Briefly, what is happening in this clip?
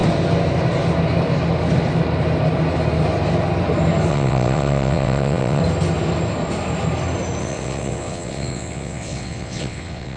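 Van Hool AG300 articulated bus heard from on board.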